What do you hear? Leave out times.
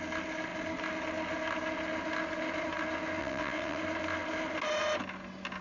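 Epson L3150 ink-tank printer's motor and mechanism running a power cleaning cycle, which flushes the ink through the tubes to clear clogged print-head nozzles.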